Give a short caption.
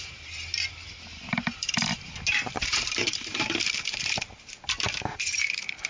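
Metal aerosol spray cans clinking against each other and the wire display rack as they are picked out.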